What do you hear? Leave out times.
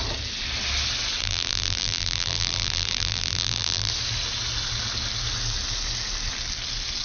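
Flour-dredged flounder fillets frying in olive oil and butter in a pan, a steady sizzle.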